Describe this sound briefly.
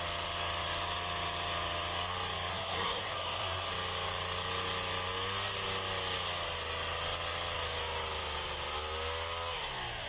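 A small engine running.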